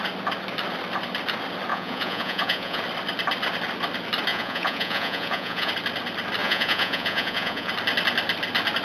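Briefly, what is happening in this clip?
Antique Tyrolean spinning wheel being treadled while spinning yarn: a steady rapid clatter and whir from the turning wheel, treadle and flyer.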